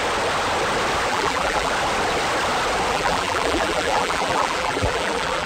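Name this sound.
water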